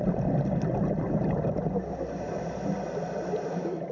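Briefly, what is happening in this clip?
Scuba diver breathing through a regulator underwater.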